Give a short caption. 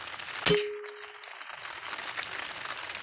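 A single sharp shot from a scoped air rifle.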